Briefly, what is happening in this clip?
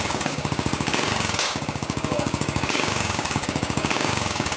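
Yamaha SR400 air-cooled single-cylinder engine kick-started and catching at once, running with an even pulsing beat through a GOODS tapered-cone slip-on muffler.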